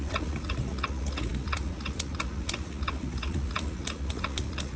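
Jeep Wrangler's hazard flasher ticking steadily, about three to four clicks a second, the hazards being switched on for the key-programming procedure. A low steady hum sits underneath.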